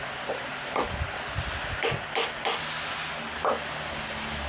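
A handful of sharp clicks and taps, unevenly spaced over a steady hiss: a screwdriver and small screws knocking against the distributor housing as the ignition coil's hold-down screws are taken out of a Mazda T2T60571 distributor.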